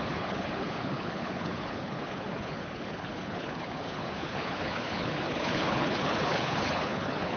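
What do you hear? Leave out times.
Storm surf on the Black Sea.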